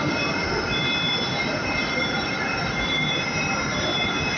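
Moscow Metro train standing at an underground platform, its on-board equipment giving a steady hum with faint high whines, and a short sharp hiss of air about four and a half seconds in.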